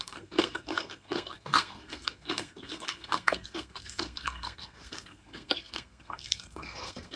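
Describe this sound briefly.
Close-miked eating: a person biting and chewing mouthfuls of beef tendon curry and greens, with many short sharp mouth clicks and crackles.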